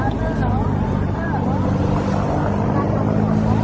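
Steady low hum of motor vehicle engines running, with voices in the background.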